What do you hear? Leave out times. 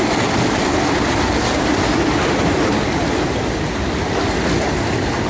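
Sea waves washing and breaking against the concrete armour blocks of a breakwater, with wind buffeting the microphone.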